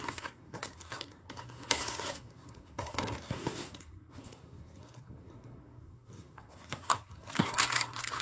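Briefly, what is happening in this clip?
Cardboard and plastic packaging of an eyeshadow kit being handled and opened.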